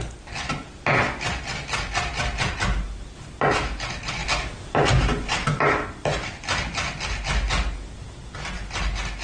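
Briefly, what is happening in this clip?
Chef's knife chopping a pile of leafy wild herbs on a bamboo cutting board.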